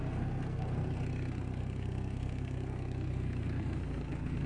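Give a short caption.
Farmtrac 45 tractor's three-cylinder diesel engine running steadily at full throttle under load, driving a rotavator whose blades churn the soil.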